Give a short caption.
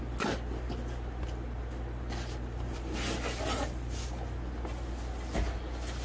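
A small cardboard box being opened and handled: rustling and scraping of the carton and its flaps.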